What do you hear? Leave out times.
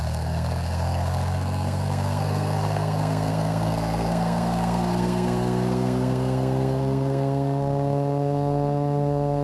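Single-engine Cessna's piston engine and propeller heard from inside the cabin, running at low power.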